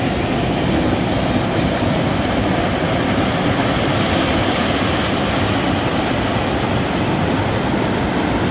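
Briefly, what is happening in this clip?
Mountain stream rushing over boulders in white-water rapids: a steady, loud rush of water.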